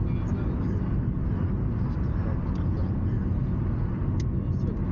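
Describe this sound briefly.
Steady road and engine noise heard inside a car's cabin while driving, a constant low rumble with a few faint ticks and rattles over it.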